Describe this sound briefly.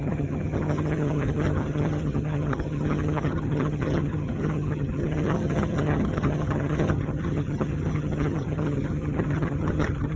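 Wind buffeting the microphone over the steady running of a Honda Africa Twin's parallel-twin engine, riding along on a dirt road.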